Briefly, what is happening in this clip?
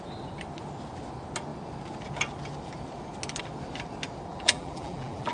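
Scattered light metallic clicks and taps as brake pads and their retaining spring and pin are handled and seated in a brake caliper.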